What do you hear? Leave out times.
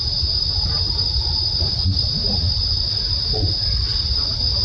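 Steady high-pitched drone of an insect chorus, unbroken throughout, with faint short sounds from nearby here and there.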